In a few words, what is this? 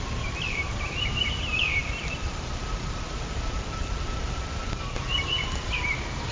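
lumber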